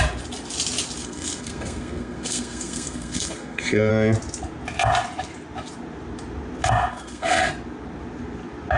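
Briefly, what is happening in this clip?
Scattered knocks and clatters of a chef's knife, garlic cloves and kitchenware on a wooden cutting board and counter while garlic is peeled by hand, with light rustling of the papery garlic skins between the knocks.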